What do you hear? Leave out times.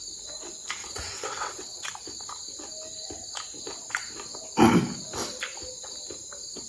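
Close-miked eating of pork ear and rice by hand: many short wet mouth clicks and chewing sounds.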